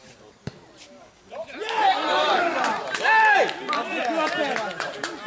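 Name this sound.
shouting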